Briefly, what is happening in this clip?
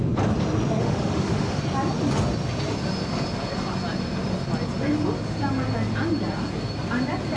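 Metro train running, heard from inside a carriage as a steady rumble.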